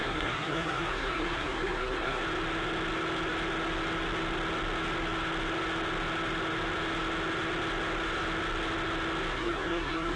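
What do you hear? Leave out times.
Kid kart engine heard from an onboard camera, loud and held at a steady pitch at a constant throttle.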